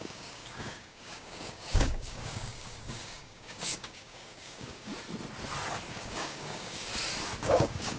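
Sleeping bag and down jacket fabric rustling as a person settles into the bag, with a heavy thump about one and a half seconds in as he lies down, and more rustling with a sharper knock near the end as he sits back up.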